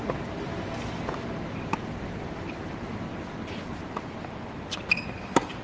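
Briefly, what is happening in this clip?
Tennis ball struck by rackets and bouncing on a hard court during a singles rally.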